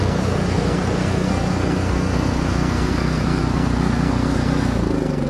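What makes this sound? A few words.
snowblower engine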